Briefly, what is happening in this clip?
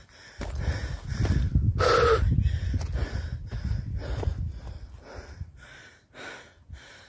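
A person breathing hard while climbing a steep trail.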